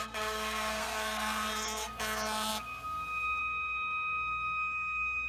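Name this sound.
air horn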